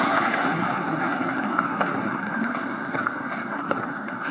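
A car driving away on a paved road, its steady tyre and engine noise slowly fading.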